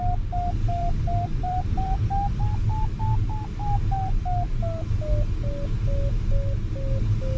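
Glider variometer beeping about three times a second, its pitch rising, sinking through the middle and climbing again near the end: the climb tone of a sailplane circling in a thermal, following the lift as it strengthens and weakens. A steady low rush of cockpit air noise runs underneath.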